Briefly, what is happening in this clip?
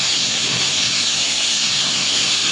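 A large flock of lorikeets screeching and chattering all at once, making a dense, steady, high-pitched din in which no single call stands out.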